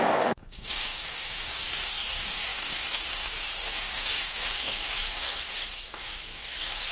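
Steady background noise with a low hum that cuts off abruptly about half a second in, followed by a steady sizzling hiss that fades out near the end.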